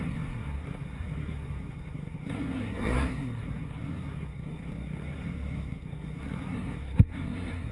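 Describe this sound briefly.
Honda CRF four-stroke single-cylinder dirt bike engine slowing from speed, with wind on the helmet microphone fading as it comes down to low revs.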